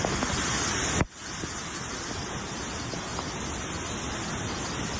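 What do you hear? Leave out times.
Muddy flash-flood water (a mudflow) rushing in a dense, steady torrent.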